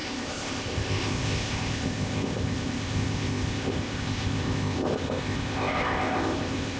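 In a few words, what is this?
freight train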